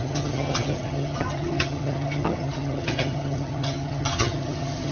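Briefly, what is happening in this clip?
Metal spatula and scraper clacking and scraping on a steel hibachi griddle as fried rice is stirred and chopped, with irregular sharp clicks over the rice sizzling. A steady low hum runs underneath.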